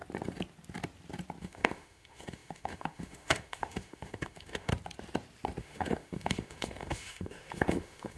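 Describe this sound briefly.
Yellow Labrador puppy gnawing on an antler chew.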